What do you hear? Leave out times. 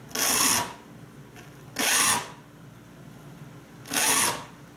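A saw file rasping across the teeth of a Spear and Jackson dovetail saw as they are sharpened.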